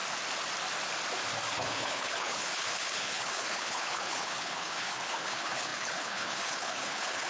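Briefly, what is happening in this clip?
Shallow stream rushing steadily over rocks.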